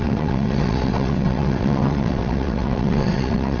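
A steady, low, machine-like background hum and rumble, with no distinct events.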